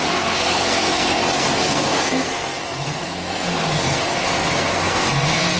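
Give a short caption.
AKJ1325-2H CO2 laser cutter cutting sheet metal.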